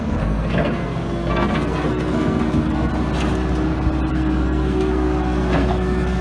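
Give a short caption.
The diesel engine of a 2017 Case TV380 compact track loader running steadily.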